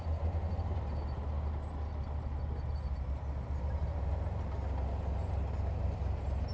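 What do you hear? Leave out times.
Heavy earthmoving equipment's diesel engine running steadily, with a strong, even low-pitched drone.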